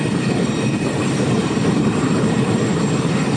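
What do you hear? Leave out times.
Sawmill log-handling machinery running steadily as a log travels along a chain conveyor, a continuous loud mechanical noise.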